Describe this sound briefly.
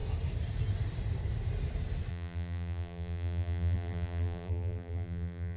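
Double-stack intermodal train's container well cars rolling past, a steady rumble of steel wheels on the rails.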